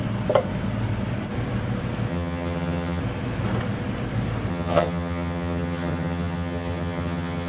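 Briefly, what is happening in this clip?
Food frying and being stirred in a pan on a gas range.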